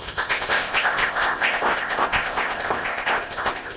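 An audience applauding. The clapping breaks out just after the start and carries on dense and steady.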